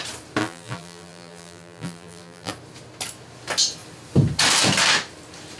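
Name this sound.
paper handling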